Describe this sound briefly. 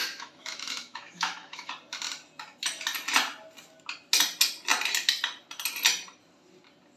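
Metal spanner clinking and clicking against a nut and the geyser's mounting bracket in short irregular strokes as a mounting nut is tightened.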